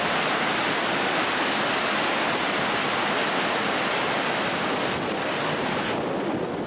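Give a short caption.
Surf breaking and washing over a shallow reef shore in strong wind.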